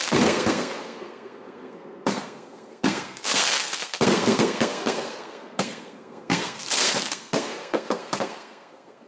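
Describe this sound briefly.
Fireworks going off in a loud string of bangs.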